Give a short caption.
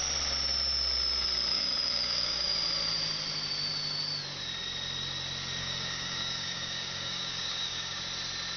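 Ford C-Max's four-cylinder petrol engine idling.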